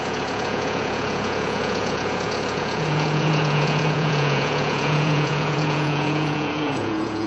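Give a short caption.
The crane's engine running steadily.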